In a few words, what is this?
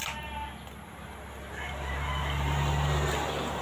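eating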